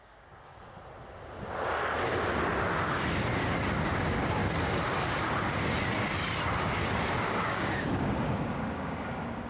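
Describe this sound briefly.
TGV Duplex double-deck high-speed train passing at speed.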